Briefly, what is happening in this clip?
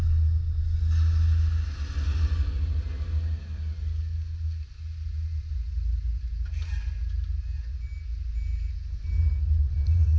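DAF LF55.220 truck's diesel engine running with a deep, steady rumble as the truck pulls away, fading somewhat as it moves off.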